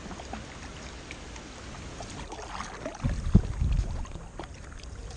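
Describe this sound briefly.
Kayak being paddled: paddle strokes and water splashing and dripping.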